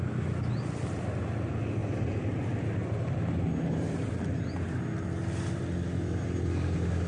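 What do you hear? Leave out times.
A small engine running steadily, a low hum, with a few faint clicks over it.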